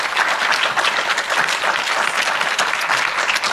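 Audience applauding: many hands clapping in a steady, fairly soft patter.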